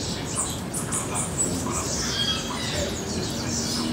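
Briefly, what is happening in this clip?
Wild forest birds calling: many short, high chirps and quick sweeping notes, overlapping and scattered.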